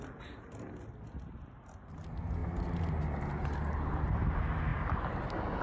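Bird electric scooter riding along pavement: a steady rumble of wheels and wind on the microphone, louder from about two seconds in, with a faint motor hum underneath.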